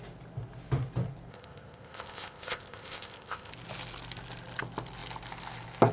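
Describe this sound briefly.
Clear plastic wrapping crinkling and rustling as an electric kettle's power base with its cord, and the kettle body in its plastic bag, are handled. A few light knocks come in amid the crackling.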